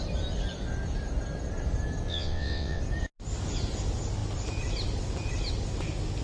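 Outdoor ambience: small birds chirping and calling over a steady low background rumble, with a long thin steady whistle in the first half. The sound cuts out for a split second about halfway through, then resumes.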